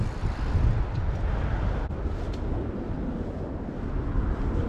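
Steady low wind rumble on the camera microphone while riding a bike, with a few faint clicks.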